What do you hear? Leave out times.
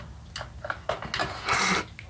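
A cat pawing inside the plastic chute and bowl of an automatic pet feeder, trying to reach stuck kibble: irregular clicks and scrapes on plastic.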